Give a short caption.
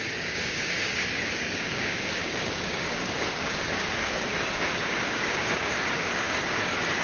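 A small waterfall pouring over rock ledges into a pool.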